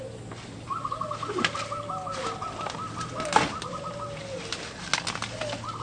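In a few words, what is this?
rooster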